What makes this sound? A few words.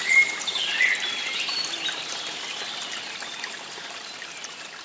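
stream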